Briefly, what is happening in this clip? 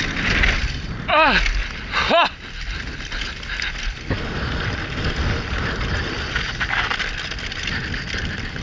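Mountain bike riding fast downhill on a dirt singletrack: tyre and frame rattle under a steady rush of wind on the camera microphone.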